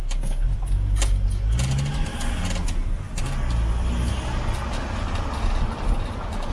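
A car driving: its engine running under a steady road rumble. The engine's pitch rises briefly about one and a half seconds in as it speeds up.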